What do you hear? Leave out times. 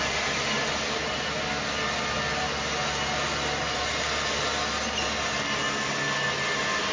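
Kubota DC-70 combine harvester's diesel engine running steadily while the machine is driven on its rubber tracks.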